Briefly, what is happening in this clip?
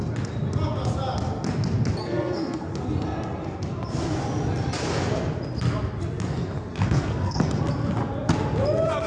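Basketballs being dribbled on a hardwood gym floor, many quick bounces throughout, over indistinct voices in a large, echoing gym.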